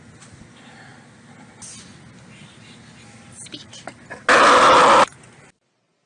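A seal gives one loud, harsh growl lasting under a second, about four and a half seconds in, over a steady background noise.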